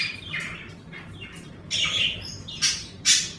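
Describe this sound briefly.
A flock of budgerigars chirping and squawking in short clusters of high chatter with brief pauses between, over a faint steady hum.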